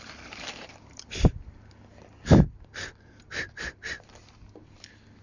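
Trash being handled in a dumpster while a cardboard box is pulled out. There are two dull thumps, about a second and a half and two and a half seconds in. A few short, sharp rustles and clicks follow.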